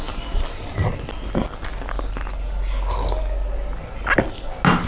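Close-miked eating sounds: chewing and squelching of rice and dal mixed by hand on a steel plate, with scattered small clicks and two louder sharp knocks near the end.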